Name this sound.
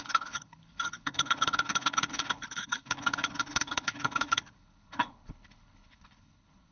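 slag chipping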